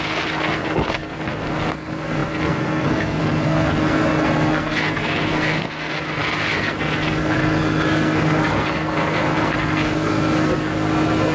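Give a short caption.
Small motorboat's engine running at a steady low speed as the boat cruises, with wind buffeting the microphone.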